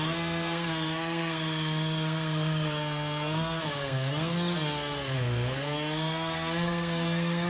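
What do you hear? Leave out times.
Stihl MS 660 two-stroke chainsaw with a 32-inch bar idling low.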